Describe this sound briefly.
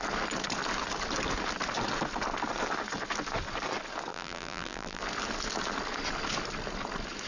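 Commencal Meta TR mountain bike descending a dirt bike-park trail: steady tyre and rolling noise that rises and falls, with frequent sharp knocks and rattles from the bike over bumps.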